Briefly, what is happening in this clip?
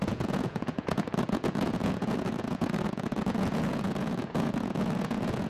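Fireworks display in a dense barrage: aerial shells bursting and crackling so fast that the bangs run together without a pause.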